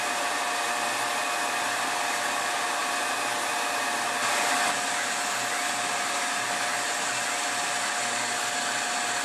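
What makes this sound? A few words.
CNC mill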